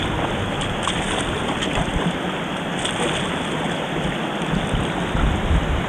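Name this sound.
river water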